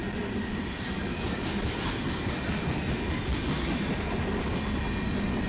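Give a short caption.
Freight cars of a Union Pacific manifest train, mostly tank cars and autoracks, rolling past close by, a loud steady rumble with the wheels clicking over the rail joints.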